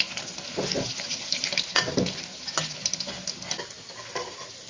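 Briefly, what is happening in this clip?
Battered cauliflower florets deep-frying in hot oil in a wok, sizzling in surges.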